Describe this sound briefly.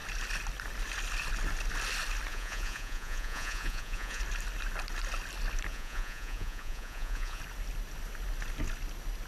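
Shallow creek water gurgling and splashing right at the microphone as it is held at the surface of a rippling riffle. Small ticks and splashes are scattered through it, over a steady low rumble.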